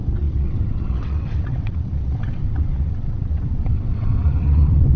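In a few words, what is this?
car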